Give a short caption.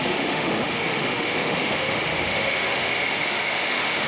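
Trolley pulleys running along a steel cable during an overhead cable ride. It makes a steady whirring hiss.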